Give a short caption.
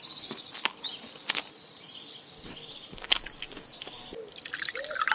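Eating sounds: fork clicks on a wooden board and chewing, with birds chirping in the trees and a dove cooing over and over in short low calls.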